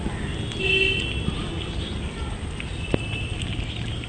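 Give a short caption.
Street cats eating rice and fish.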